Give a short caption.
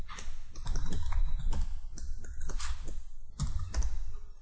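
Computer keyboard typing.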